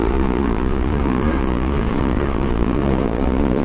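Metro train running between stations, heard from inside the car: a steady low rumble of wheels and running gear.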